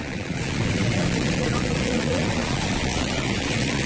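Steady rushing market background noise, with a faint distant voice about two seconds in.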